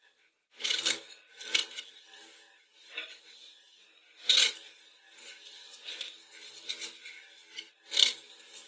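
Fresh strawberries being hulled with a small kitchen knife over a wooden cutting board: short crisp cutting and scraping sounds, the loudest three coming a few seconds apart, with lighter handling sounds between.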